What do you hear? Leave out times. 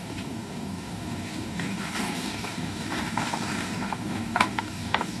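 A foaming can of Coke Zero being handled on a desk: faint fizzing crackle and rustling.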